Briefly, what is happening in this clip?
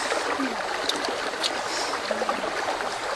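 Shallow stream running over rocks: a steady rush of water with short low burbling notes scattered through it.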